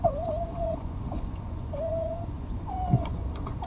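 A cat giving a run of short, drawn-out mewing calls, about four of them, each around half a second long and held at one pitch with a slight waver, faint.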